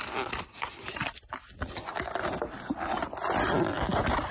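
A diecast car's plastic blister pack and card being pried open by hand: several sharp plastic clicks and crackles with short scraping and crinkling stretches.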